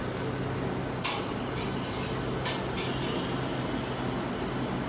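Steady low machine hum of room ventilation, with a few short sharp clinks a little after a second in and again around three seconds in.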